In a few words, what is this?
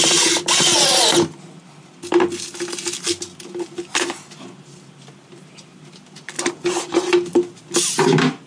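electric screwdriver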